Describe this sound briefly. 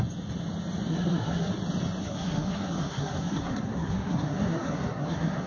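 Ride noise inside a MAN Lion's City Hybrid diesel-electric city bus on the move: a steady drivetrain hum over road and body noise.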